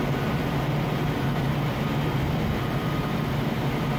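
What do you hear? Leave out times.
Passenger train at a station platform running with a steady low hum that holds unchanged.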